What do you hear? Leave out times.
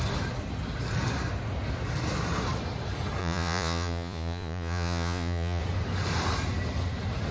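Double-stack container train cars rolling past: a steady heavy rumble with the wheels clacking over the rails in an even rhythm.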